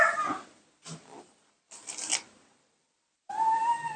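Baby monkey calling: a high, whining call trails off in the first half second, then after a couple of faint rustles comes a steady, high-pitched coo just under a second long near the end.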